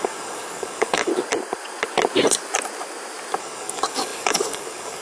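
Sharp clicks of a computer keyboard and mouse entering a spreadsheet cell reference: a quick run of about six clicks starting about a second in, then a few more near the end.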